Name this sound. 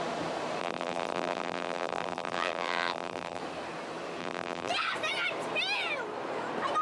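background chatter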